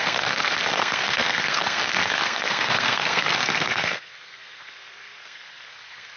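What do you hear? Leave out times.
Heavy rain falling on rocks and a shelter, with many close drop hits.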